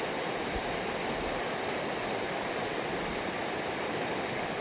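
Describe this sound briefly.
Steady rush of a flowing river over its stony bed, even and unbroken.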